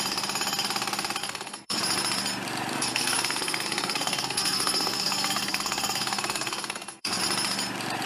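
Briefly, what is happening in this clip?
Sped-up chef's knife chopping on a wooden cutting board.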